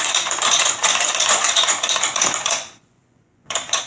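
Rapid, irregular plastic clicking and clacking from the Hydro Strike tabletop game's side buttons being pressed. It stops abruptly near the end and resumes after a moment of silence.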